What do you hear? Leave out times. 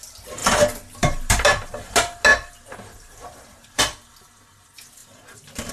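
A run of sharp clinks and clatters like dishes being handled.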